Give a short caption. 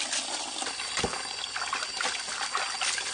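Water trickling and running, with scattered small clicks and knocks.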